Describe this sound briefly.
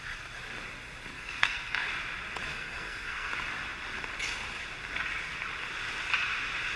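Ice hockey skate blades scraping and gliding on the ice as a steady hiss, with a few sharp clacks of sticks and puck.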